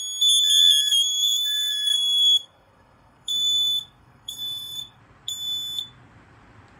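FireX FADCM smoke and carbon monoxide alarm's piezo horn sounding in test. It gives a shrill tone for about two and a half seconds, then after a short pause three short beeps about a second apart in the temporal-three fire pattern, then stops.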